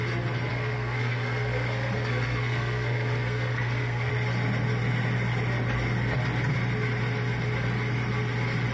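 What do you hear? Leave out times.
Cutaway display model of a John Deere 531 large-block diesel turning over slowly, its gears, belts and drive giving a steady mechanical hum with a low drone.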